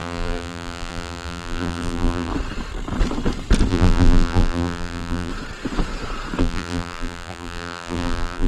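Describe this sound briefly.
Mountain bike being ridden downhill over a loose, rocky dirt trail: tyres crunching on dirt and stones, the bike knocking and rattling over the rocks, and a low rumble of wind on the microphone.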